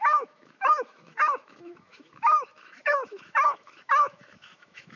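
Beagle barking repeatedly, about seven loud barks roughly half a second apart, with a short break near the middle. The barking stops a little after four seconds in.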